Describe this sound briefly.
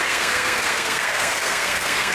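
Concert-hall audience applauding steadily.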